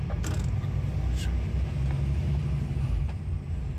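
Lorry engine heard from inside the cab, a steady low rumble as the truck pulls out of a narrow street, with a few light knocks and rattles from the cab.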